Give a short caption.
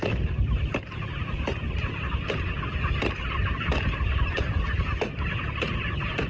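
A flock of broiler chickens peeping and chattering inside a pasture chicken tractor, over a low rumble.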